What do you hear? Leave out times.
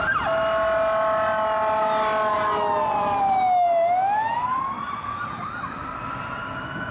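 UK emergency vehicle sirens sounding in city traffic. A held siren tone gives way to a slow wail that rises and falls several times.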